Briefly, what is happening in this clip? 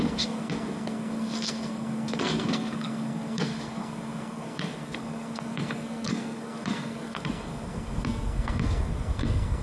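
Basketball bouncing on a stone patio: many separate sharp bounces at uneven intervals.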